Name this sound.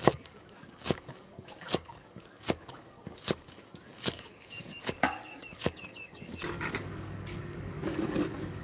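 kitchen utensils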